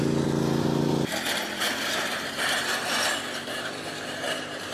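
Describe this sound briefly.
John Deere riding lawn mower's engine running as the mower tows a trailer cart.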